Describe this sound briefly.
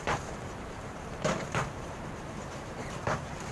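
Hand tools digging into sand and gravel.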